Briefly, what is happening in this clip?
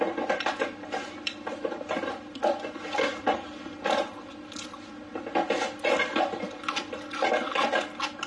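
Close-up chewing and mouth sounds of someone eating braised chicken wings and blistered tiger-skin peppers.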